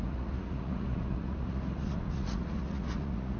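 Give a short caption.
Steady low machine hum, with a few light clicks and taps of hand work on the compressor's crankcase heater.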